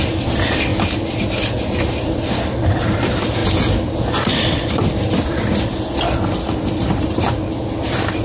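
Light, scattered clicks and knocks of a screwdriver working the fasteners on a car's plastic air intake duct, with two sharper clicks about half a second apart about halfway through.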